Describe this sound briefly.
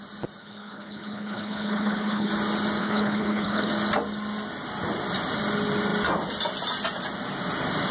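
Hydraulic scrap shear baler running under load.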